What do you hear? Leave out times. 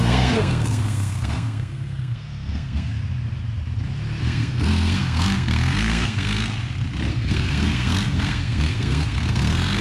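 Yamaha Raptor 700R ATV's single-cylinder four-stroke engine, fitted with a Monster aftermarket exhaust, revving up and easing off again and again while riding a dirt trail, its pitch rising and falling several times.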